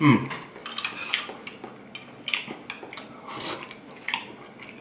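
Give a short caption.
Metal spoon clinking and scraping against a small glass bowl in short, scattered taps, with mouth sounds of soup being slurped and eaten.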